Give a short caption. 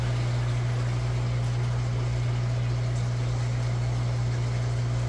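Aquarium aeration running: a steady low hum of an air pump with the bubbling hiss of air streams rising through the water.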